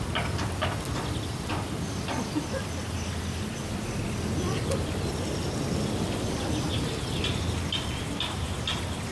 Sounds near seaside, Kabli, Estonia
grasshoppers, passing cars, german couple